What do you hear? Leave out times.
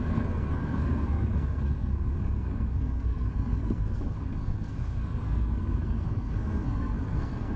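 Wind rushing over a bike-mounted camera's microphone while riding in traffic, mixed with steady road noise.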